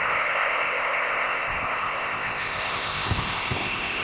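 Steady hiss of an empty band from a Yaesu portable transceiver's speaker, receiving single-sideband on the 6-metre band with no station coming through, over a low hum.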